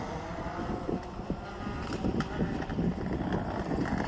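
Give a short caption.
Rally car engine heard from afar as the car runs along a gravel stage, under a rough, steady low rumble.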